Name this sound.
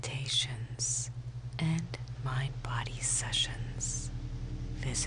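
binaural beats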